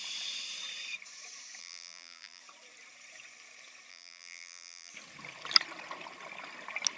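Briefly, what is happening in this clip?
Scuba regulator breathing heard underwater: short hissing inhales through the demand valve alternating with bubbling surges of exhaled air, repeating several times in a slow rhythm.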